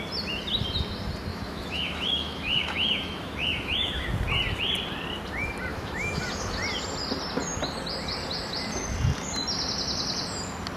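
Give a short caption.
Outdoor ambience with a steady background hiss and songbirds singing series of short repeated chirps.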